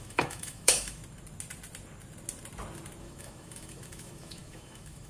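A few light, sharp clicks and taps, the loudest about half a second in, over a faint steady background.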